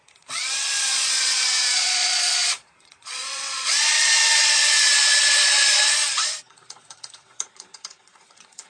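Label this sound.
drill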